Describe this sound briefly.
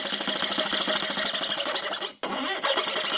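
Hand dovetail saw cutting through a hardwood block against a saw guide: a rasping run of quick strokes in several stretches with short breaks between them, the last stretch louder and more even.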